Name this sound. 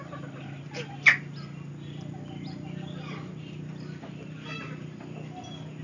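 rooster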